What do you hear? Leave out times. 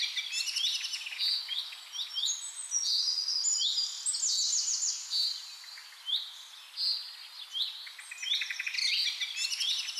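Songbirds chirping and singing.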